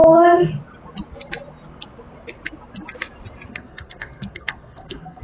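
Typing on a computer keyboard: a run of irregular light key clicks, several a second, lasting about four seconds.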